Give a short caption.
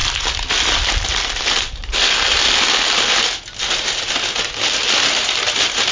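Aluminium foil and baking paper being folded and crimped by hand around a parcel: continuous crinkling and rustling.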